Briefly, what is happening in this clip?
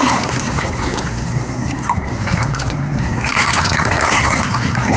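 Legs wading through shallow river water, the water swishing and splashing around them with each stride.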